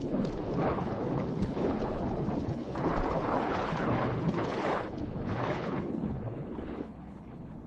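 Deep, rushing underwater rumble that swells and fades in waves, strongest about three seconds in and again near six seconds.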